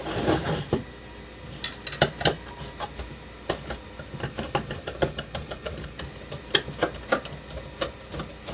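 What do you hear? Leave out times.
Screwdriver backing the screws out of a Siemens 3TB41 relay's plastic housing: irregular small clicks and taps of the bit, the screws and the plastic case on a wooden bench.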